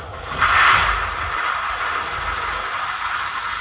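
Sound decoder in an H0 model of the MÁV M28 diesel shunter, playing sound recorded from the real locomotive: a hiss that swells about half a second in and peaks around a second, then settles into a steady hiss over a low rumble.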